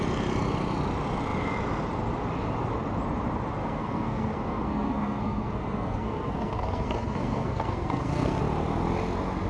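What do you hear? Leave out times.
City street traffic.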